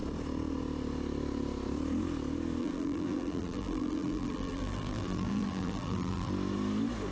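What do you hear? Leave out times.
Dirt bike engine running as the bike is ridden.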